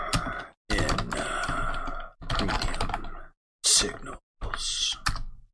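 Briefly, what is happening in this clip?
Computer keyboard typing in short bursts of clicks, with abrupt dead silences between the bursts.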